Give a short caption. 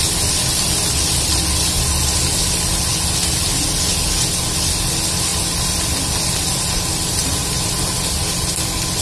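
Paneer sautéing in hot oil in a pan, a steady sizzle over a faint steady hum.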